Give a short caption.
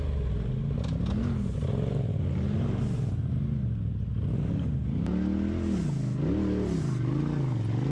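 Tube-chassis Polaris RZR side-by-side engine revved up and down in short repeated blips while crawling a rock ledge, with rocks clattering and scraping under the tyres.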